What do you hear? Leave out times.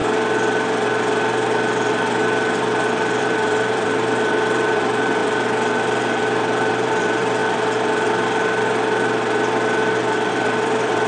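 Film projector running: a steady mechanical whir with a constant hum, unchanging.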